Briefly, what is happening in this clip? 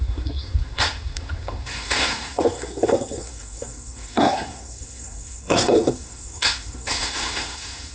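A kitchen tap runs into a stainless steel bowl in the sink while dried rice vermicelli is rinsed by hand, the water noise building over the last part. Before that, scattered sharp clicks, knocks and crinkles come from handling the noodles in their plastic wrapping.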